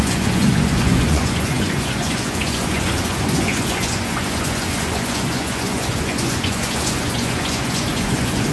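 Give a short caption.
Heavy rain falling steadily on corrugated sheet roofs and a courtyard, with water pouring off the eaves.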